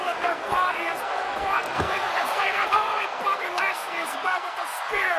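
Plastic action figures knocked about in a toy wrestling ring, giving a few short thumps, over a background of voices.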